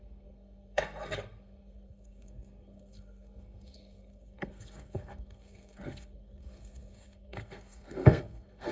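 Soft enriched brioche dough being worked by hand in a bowl with a lump of butter: a short scrape about half a second in as the butter goes in with a spoon, then sticky squelches and slaps as the hand squeezes the butter into the dough, the two loudest near the end.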